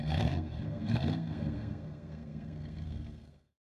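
Car engine revved twice in quick succession, then settling back and fading out near the end.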